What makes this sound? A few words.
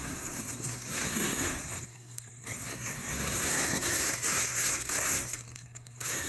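packing straw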